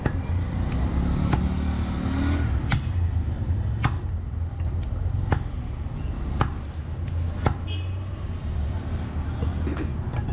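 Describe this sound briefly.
Heavy cleaver chopping goat meat and bone on a wooden chopping block.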